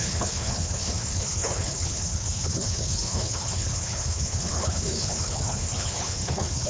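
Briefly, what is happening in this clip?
Steady high-pitched insect chorus over a low rumble, with scattered faint short chirps and ticks.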